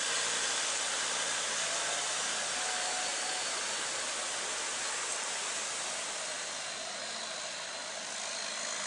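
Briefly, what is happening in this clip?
Water rushing over a tiered waterfall, a steady loud hiss.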